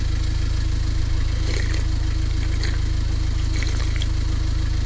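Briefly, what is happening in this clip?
Small van's engine running steadily at idle.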